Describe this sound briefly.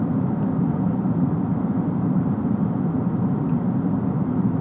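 Steady cabin noise of a Boeing 777-300ER in cruise: an even low drone of its GE90 engines and the air rushing past the fuselage.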